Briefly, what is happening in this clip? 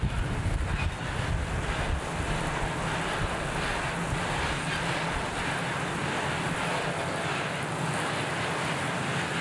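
Freight train of hopper wagons rolling past at a steady pace: continuous wheel-on-rail rumble and hiss.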